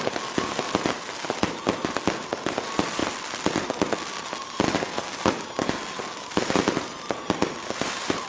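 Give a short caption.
New Year's Eve fireworks and firecrackers going off all around in a dense, continuous barrage.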